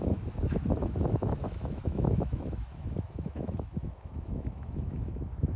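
Wind buffeting the phone's microphone: an uneven, fluttering low rumble.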